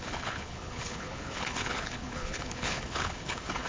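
A flying insect buzzing faintly, a thin high hum that wavers in pitch, over soft scratchy rustles of dry dirt in a coiled grass basket being handled.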